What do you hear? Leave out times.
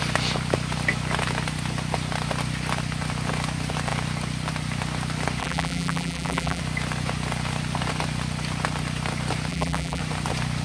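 Steady light rain falling, with scattered drips and small taps, over a steady low hum.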